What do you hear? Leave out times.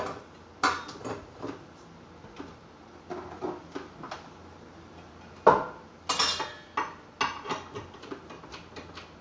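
Kitchenware being handled on a counter: irregular clinks and knocks of dishes, utensils and pots, a few of them ringing briefly like metal or glass.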